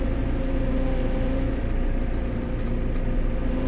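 JCB telehandler's diesel engine running steadily with a constant hum, heard from inside the cab, as the boom hydraulics take the weight of a strapped shipping container for a test lift.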